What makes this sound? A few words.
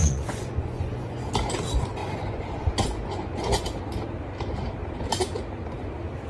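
wheelchair frame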